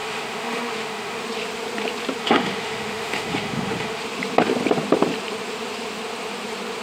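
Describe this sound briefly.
Honeybees buzzing steadily around an open hive, with a few sharp knocks.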